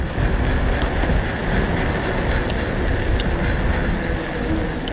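Wind buffeting the handlebar-mounted camera's microphone as an electric mountain bike is ridden along a tarmac lane: a loud, steady rush with heavy low rumble, broken by a few sharp ticks.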